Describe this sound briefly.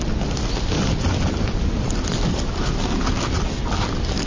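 Dry spruce needles and twigs on the forest floor crackling and rustling as a hand grips and twists porcini mushrooms out of the ground, in irregular small crackles and snaps.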